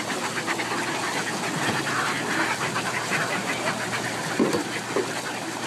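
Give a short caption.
A large flock of seabirds in a feeding frenzy over fish scraps, giving a dense, continuous chatter of harsh cackling calls.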